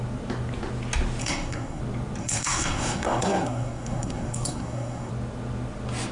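A handful of scattered computer keyboard clicks and taps, the loudest cluster about two and a half seconds in, over a faint steady low hum.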